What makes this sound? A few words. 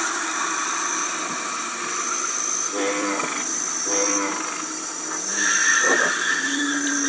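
insects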